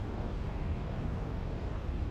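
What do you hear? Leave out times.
Hurricane-force eyewall wind blowing hard: a loud, unbroken rush with heavy low buffeting on the microphone.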